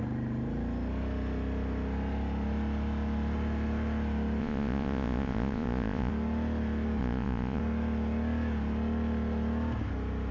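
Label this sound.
ATV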